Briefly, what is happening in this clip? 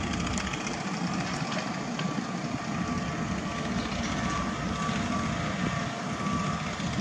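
Construction-site din of heavy vehicles and machinery running, with a reversing alarm beeping over and over.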